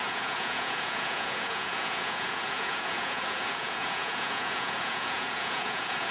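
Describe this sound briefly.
Niagara Falls and the churning river at its foot: a steady, unbroken rush of falling and tumbling water.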